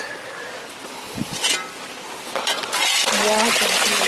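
Shallow creek water trickling faintly, with a few small knocks. About three seconds in, a louder, steady rush of flowing stream water comes in, with a brief voice.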